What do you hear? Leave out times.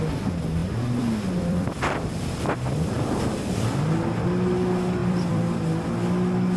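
Jet ski engine running under way over a constant rush of noise.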